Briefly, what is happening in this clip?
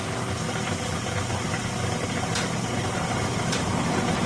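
Newly replaced blower motor in an old gas furnace running with a steady hum and rush of air, growing gradually louder; it runs smoothly.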